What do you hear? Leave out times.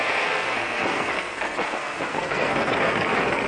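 Airflow of a paraglider in flight buffeting the microphone: a loud, steady rushing with frequent crackles.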